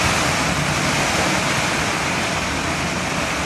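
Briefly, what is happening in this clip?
Steady rushing of water.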